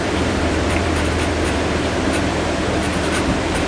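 A pen writing on paper: short, faint scratching strokes, several in quick succession.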